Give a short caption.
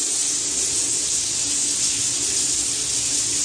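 A steady, even hiss with no distinct calls, starting and stopping abruptly.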